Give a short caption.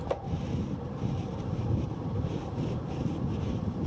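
Wind buffeting the microphone of a camera zip-tied to bicycle handlebars at about 30 mph, a steady low rumble mixed with tyre noise on the asphalt.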